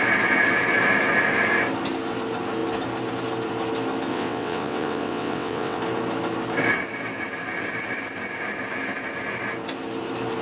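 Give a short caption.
Atlas metal lathe running with a steady motor and gear hum.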